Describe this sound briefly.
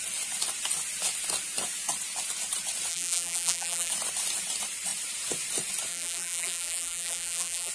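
Green chilies being crushed by hand with a stone in a wooden bowl.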